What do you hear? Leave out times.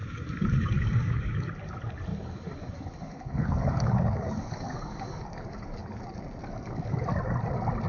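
Underwater water noise on a diving camera: a steady rushing hiss.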